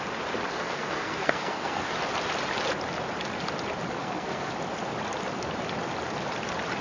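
Creek water carrying a slurry of frazil ice, rushing steadily, with scattered small ticks.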